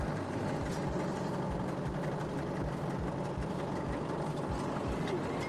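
Steam engine of a converted 1967 Land Rover chuffing at full throttle: a quick, even beat of exhaust thumps over a steady mechanical running noise.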